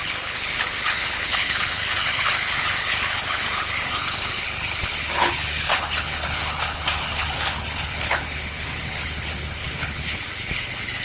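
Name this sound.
toy train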